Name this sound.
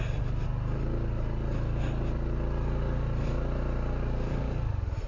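scooter engine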